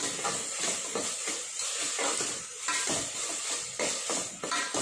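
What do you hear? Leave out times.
Steel spoon stirring and scraping frying onions, tomatoes and green chillies in an aluminium pressure cooker.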